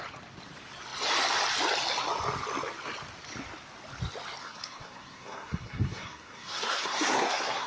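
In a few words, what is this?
waves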